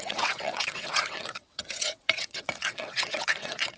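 Metal spoon stirring and scraping a wet chili-garlic-lime dipping sauce around the inside of a mortar, a busy run of wet scrapes and light clicks with a short pause about halfway through.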